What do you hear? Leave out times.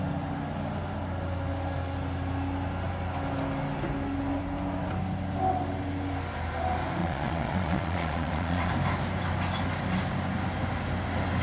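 Liebherr 946 crawler excavator working in brick and concrete rubble.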